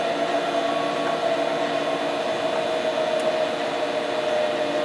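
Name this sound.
centerless grinder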